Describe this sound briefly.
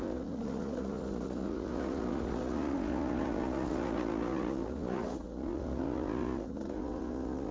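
Dirt bike engine running hard, its pitch rising and falling again and again as the throttle is worked.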